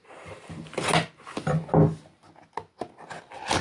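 Small cardboard box being slit open at its taped seal with a flat metal tool: paper and cardboard scraping and rustling, with a few sharp taps and knocks, the loudest about two seconds in and two more near the end.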